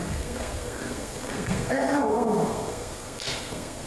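A wordless human vocal sound, a moan that rises and then falls in pitch, about halfway through, followed by one sharp click near the end.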